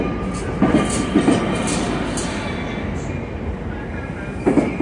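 Trinity Railway Express bilevel passenger cars rolling slowly past, a steady rumble with the wheels clicking over rail joints, a few scattered clicks and then a louder cluster near the end.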